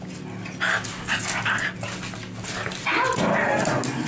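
Small dogs vocalizing as they play and tug at a plush lobster slipper, louder from about three seconds in.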